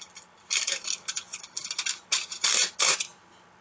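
Aluminium foil crinkling as it is wrapped by hand around a stick, in quick crackly rustles that start about a second in, with two louder crackles near the three-second mark.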